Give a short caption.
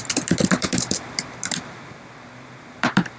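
Typing on a computer keyboard.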